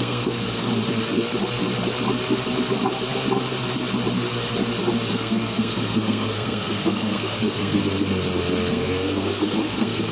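1977 Suzuki DT9.9 two-cylinder two-stroke outboard motor running steadily with its cowling off, its pitch wavering slightly, with water churning in the test tank.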